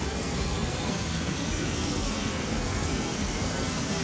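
Jet airliner engines running on the apron, a steady roar with a faint high whine.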